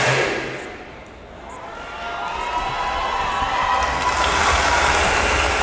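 A brass marching band's closing chord cuts off and rings out through a gymnasium. Crowd noise and cheering then build slowly.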